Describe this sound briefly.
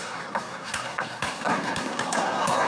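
Table tennis rally: the ball clicks off bats and table in quick, irregular strokes.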